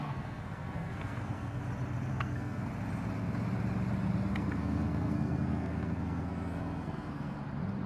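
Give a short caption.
Holden HQ Monaro coupes driving past with engines running.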